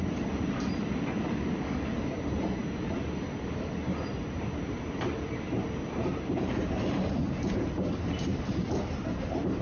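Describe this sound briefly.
R46 subway car running on the N train, heard from inside the car: a steady rumble of wheels on rail.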